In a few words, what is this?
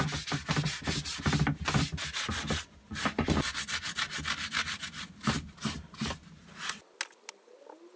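paper towel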